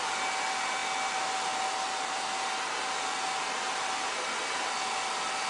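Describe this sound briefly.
Handheld hair dryer running steadily, blowing air with an even rush and a steady motor whine.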